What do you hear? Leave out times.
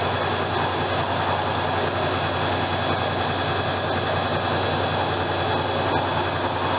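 Maxiem waterjet cutter running a cut: the high-pressure pump's steady hum under the loud hiss of the cutting jet.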